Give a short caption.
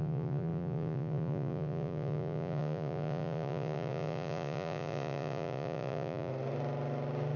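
Federal Signal Thunderbolt rotating outdoor warning siren sounding a steady wail, its tone swelling and fading as the horn turns. The pitch wavers slightly, which the owner takes as a sign of this worn-out siren getting worse.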